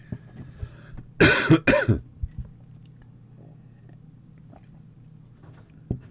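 Someone coughs twice in quick succession about a second in. Two faint clicks follow near the end.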